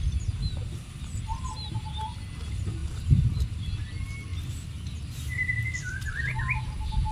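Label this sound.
bird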